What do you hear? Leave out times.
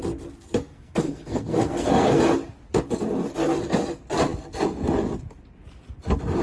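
Manplow pusher snow shovel's wide blade scraping over a snow-covered asphalt driveway, in several long pushes with short breaks.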